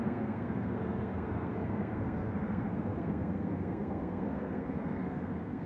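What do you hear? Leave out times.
Jet airliner noise on a landing approach.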